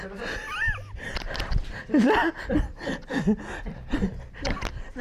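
High-pitched playful squeals and laughter with no clear words, mixed with a few sharp thuds.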